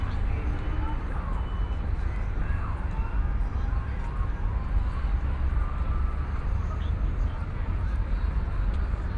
the Bund, Shanghai - environmental sounds
sound of the Boat traveling through, Many tourists, In the back of the clock tower chimes, Binaural recordings, Zoom H6+ Soundman OKM II